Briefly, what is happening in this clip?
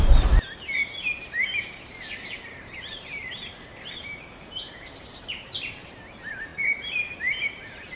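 Many small birds chirping and twittering in quick, short, overlapping calls over a faint background hiss.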